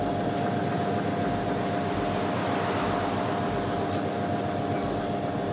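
Polytron PAW 9010LB top-loading washing machine running its spin cycle: a steady motor hum and whine with a low throb repeating a little faster than once a second. The machine spins now that a universal water level sensor has replaced the faulty one.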